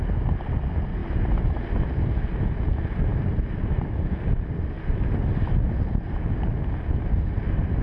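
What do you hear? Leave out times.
Steady, heavy wind buffeting on a handlebar-mounted GoPro's microphone during a fast mountain-bike descent, mixed with the rumble of the tyres on asphalt.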